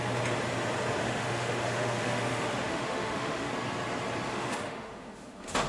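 GE microwave oven running on a short test with its new stirrer fan cover fitted: a steady hum and fan noise with no sparking. The sound dies away about four and a half seconds in, and the door latch clicks sharply near the end.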